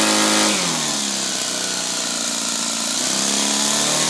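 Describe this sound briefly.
Saito 200 twin-cylinder four-stroke model aircraft engine on its first run.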